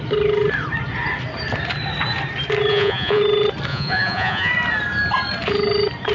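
Ringback tone of an outgoing mobile phone call heard through the phone's speaker: one short low beep about half a second in, then double beeps about two and a half and five and a half seconds in. Roosters crow and small birds chirp in the background.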